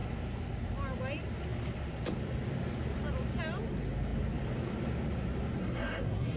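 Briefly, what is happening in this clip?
Car engine idling steadily.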